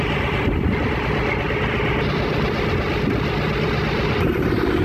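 Heavy truck engine running loudly and steadily.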